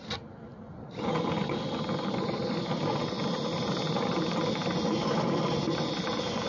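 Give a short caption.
Power drill spinning a flexible rotary brush rod through a clogged dryer vent, the rod whipping in the vent cap as lint and debris are thrown out.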